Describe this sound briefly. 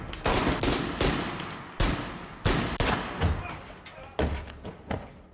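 Gunshots from a film gunfight, about a dozen sharp shots fired at irregular intervals, each trailing off in a ringing echo.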